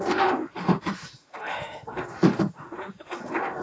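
Irregular rustling and crinkling of a plastic trash bag being handled as a trash can liner is changed, in a run of short uneven bursts.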